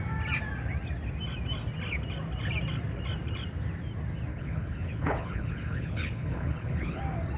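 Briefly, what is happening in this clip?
Distant domestic fowl calling.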